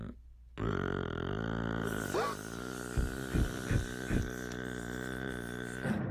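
A long, low, buzzing burp-like vocal sound that starts just under a second in after a brief gap, with a rising pitch glide about two and a half seconds in and a few short pulses in the middle.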